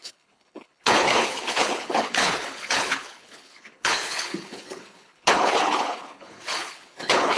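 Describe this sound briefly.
Office computer equipment being smashed: a small knock.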